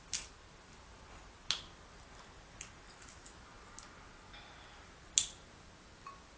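Crab leg shells being cracked and snapped apart by hand: a scatter of sharp cracks and clicks, the loudest about a second in and again about five seconds in, over a faint steady low hum.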